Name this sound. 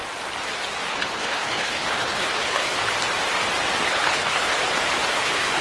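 rain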